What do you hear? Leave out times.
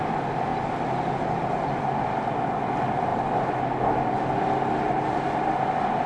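2015 Mercedes-Benz S 65 AMG Coupe driving at road speed: its twin-turbo V12 running steadily under road noise.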